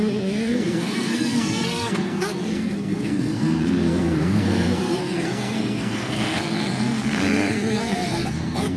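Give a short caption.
Honda CRF150RB dirt bike's four-stroke single-cylinder engine revving up and down as it is ridden around a motocross track, its pitch rising and falling continuously through throttle changes and gear shifts.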